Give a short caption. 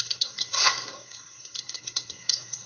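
Spinach-and-onion pakora batter deep-frying in hot oil: a steady sizzle full of small crackling pops.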